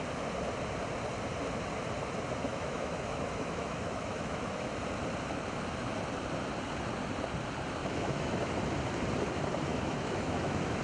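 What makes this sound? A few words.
flood water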